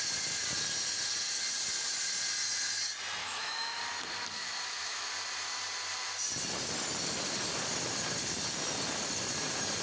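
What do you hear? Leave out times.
Circular saw mounted upside down under a table as a makeshift table saw, running loud with its blade cutting laminated particleboard.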